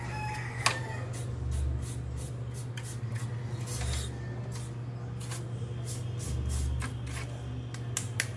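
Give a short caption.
A small plastic stick scraping and clicking irregularly along the aluminium fins of a portable air conditioner's dust-clogged coil, prying off thick mats of dust. A steady low hum runs underneath.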